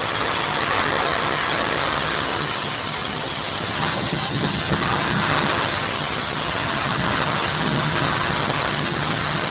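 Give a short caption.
Torrential monsoon rain pouring down on a street and shop awnings, a steady heavy hiss.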